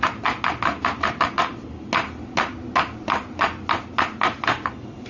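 Clear plastic modak mould filled with melted chocolate being tapped down again and again, quick sharp knocks about five or six a second in two runs with a short pause about two seconds in. The tapping settles the chocolate into the mould.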